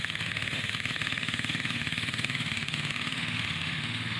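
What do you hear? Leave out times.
Sears Suburban riding mower's 12 hp Briggs & Stratton engine running under way as the mower is driven across rough ground.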